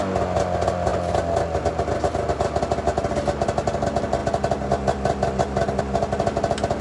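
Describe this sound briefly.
2005 Arctic Cat M6 snowmobile's two-stroke twin, just pull-started, running steadily and loud with a fast, even exhaust pulse. A single sharp knock.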